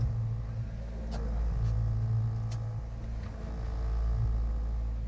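Fishing boat's engine running steadily under way, a low drone.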